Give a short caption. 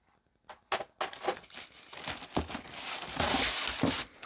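Packing material crinkling and rustling as graded comic book slabs are handled and taken out, with a few light knocks.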